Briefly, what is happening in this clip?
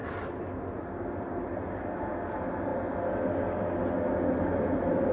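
Freight train of tank cars rolling across a steel girder bridge.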